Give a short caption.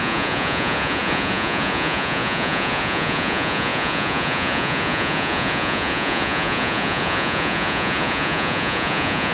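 Steady rush of river water pouring over a low waterfall.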